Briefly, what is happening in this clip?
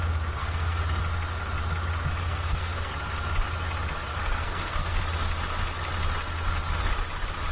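Jeep Wrangler TJ's 4.0-litre inline-six running steadily at operating temperature, with a faint steady whirr from the front belt drive. The owner likens the whirr to a bearing gone and suspects a worn idler pulley or belt tensioner, with the alternator as the other suspect.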